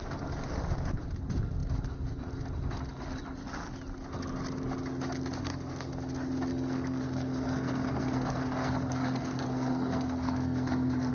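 Hoofbeats of a horse trotting on arena sand, over a steady low mechanical hum.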